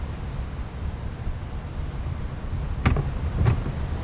A combined stereo field and dual contact microphone recording of a wooden outdoor toilet interior, creaking against the pressure of wind. Contact microphone input is boosted, accentuating the character of wooden constructions brushing against each other.
Lazdijų rajono savivaldybė, Alytaus apskritis, Lietuva, 5 June 2020, 16:30